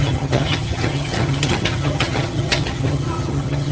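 Room tone of a small hall picked up through a microphone: a steady low hum, with a few soft, scattered clicks and faint murmurs.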